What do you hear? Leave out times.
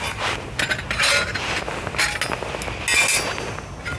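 Thin metal plates of a Flexfire folding hobo stove clinking and clattering against each other as the stove is taken apart and the plates are stacked.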